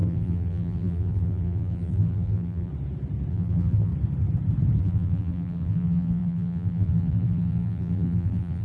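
Steady low rumble of a road vehicle on the move.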